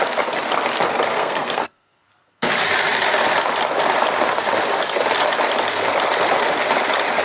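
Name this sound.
marble sorter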